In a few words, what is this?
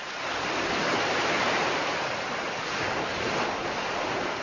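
ocean waves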